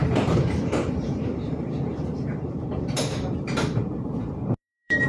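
Inside a Hyundai Rotem 142N tram at a stop: irregular mechanical clatter from the doors, with two sharp clicks in the middle. After a brief dropout near the end, the high door warning beep starts.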